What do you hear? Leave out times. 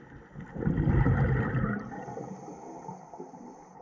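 Scuba diver breathing through a regulator underwater.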